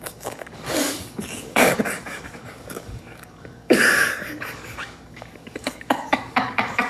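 Mouth sounds of people sucking and chewing on jelly-filled candies, with two sudden short loud puffs of breath about one and a half and three and a half seconds in, and small wet clicks near the end.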